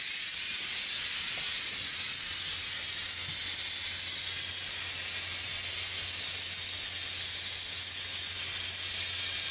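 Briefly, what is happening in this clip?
AudioFrog car-audio tweeter playing pink noise through a passive crossover for a frequency-response reading: a loud, steady hiss with no low end.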